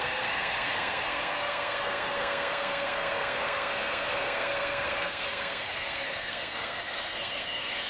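Evolution R255SMS 10-inch sliding miter saw running at full speed with its multi-material carbide-tipped blade, a steady loud whine. About five seconds in, the blade starts cutting into a 3/4-inch steel pipe, fed slowly, and a high metallic hiss is added to the motor sound.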